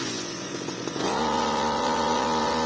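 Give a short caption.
Mitsubishi T170 two-stroke brush cutter engine held at high revs, driving a shaft-mounted water pump that is pumping river water.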